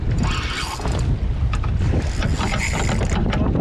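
Spinning reel clicking and whirring as a hooked fish is played on a bent rod, with a run of sharp ticks over wind rumbling on the microphone.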